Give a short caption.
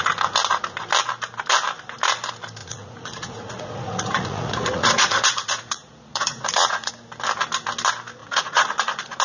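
Thin aluminium drink can being cut into slits by hand, its metal crinkling and snapping in a run of irregular sharp clicks and crackles.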